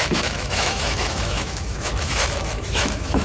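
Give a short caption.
Plastic bag packed with foam takeaway boxes rustling and scraping against a wooden bench as it is handled and lifted, with a few sharp knocks.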